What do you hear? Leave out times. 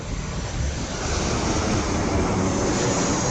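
Jet airliner passing low overhead on its landing approach to Osaka (Itami) Airport.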